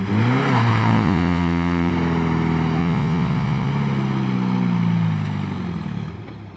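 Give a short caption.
Mitsubishi Sigma GH wagon's 2.6-litre Astron four-cylinder idles.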